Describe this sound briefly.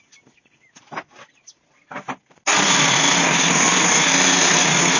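Electric angle grinder with a sanding disc, running at full speed while sanding wood.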